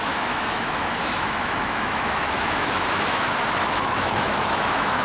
Soundscapes > Urban
High Street Evening Traffic
High street traffic, recorded on a sunny Saturday evening in spring. Cars, bustle, even some shouting.